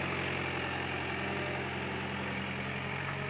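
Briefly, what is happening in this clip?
Sumitomo hydraulic excavator's diesel engine running steadily, its note stepping up and down several times as the machine takes load.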